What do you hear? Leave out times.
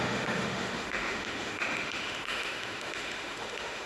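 Small stream trickling: a steady rush of water with many irregular plinks and drips.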